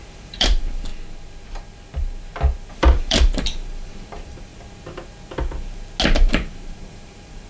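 Light clicks and taps of plastic model kit parts being handled and pressed into place on a plastic model airframe, with a few louder knocks about three seconds in and again around six seconds in.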